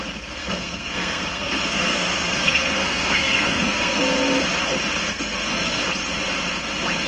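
Hallicrafters S-40-B tube shortwave receiver giving steady band static and hiss from its speaker as the bandspread is tuned across the 20-meter band. Brief whistling tones glide up and down in pitch as signals slide past the tuning.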